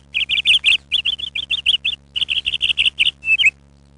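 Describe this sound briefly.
Birds chirping and trilling continuously in quick, repeated phrases.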